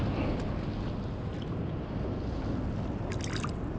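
Steady wind noise on the microphone out on open water, with a brief cluster of sharp clicks about three and a half seconds in.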